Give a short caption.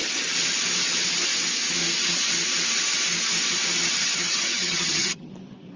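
Cordless drill spinning a felt polishing wheel against a steel knife part held in a bench vise.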